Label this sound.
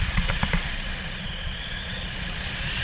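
wind noise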